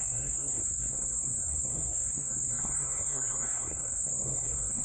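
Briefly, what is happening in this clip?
Crickets trilling in a steady, unbroken high-pitched chorus over a low background rumble.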